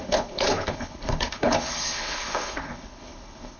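A domestic sewing machine finishing a seam through quilted fabric and bias binding: a few irregular clicks as the last stitches are made and the machine stops, then a short rustle of the fabric being pulled away.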